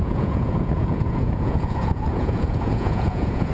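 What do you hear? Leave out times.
Go-kart engine running continuously under throttle as the kart laps an indoor track, heard from on board the kart.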